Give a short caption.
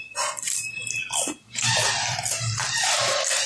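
Biting into and chewing a fried vegetable vada (garelu) dipped in peanut chutney.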